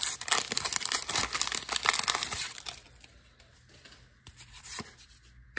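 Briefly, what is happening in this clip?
A 1987 Donruss wax pack torn open by hand.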